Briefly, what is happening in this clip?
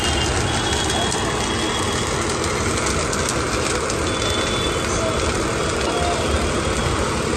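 Steady street-traffic rumble with a few short high horn toots, over the scratching of a scraper stirring rice through hot sand in an iron wok.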